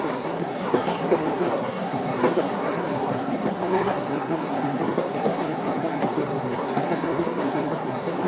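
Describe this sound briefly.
Yoro Railway electric train running along the line, heard from inside the car: a steady rumble of wheels on rails with scattered clicks over rail joints.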